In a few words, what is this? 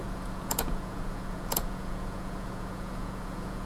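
computer mouse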